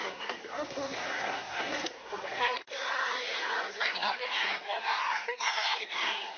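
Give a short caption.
Several people talking and calling out over one another, a lively group chatter.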